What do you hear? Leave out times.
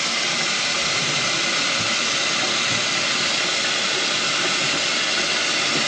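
Kitchen faucet running steadily into a stainless-steel sink while the basin drains, flushing a drain line that was blocked with grease.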